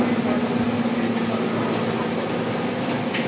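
Carton folder-gluer (gluing and pasting machine) running steadily, a continuous mechanical running noise with a constant low hum.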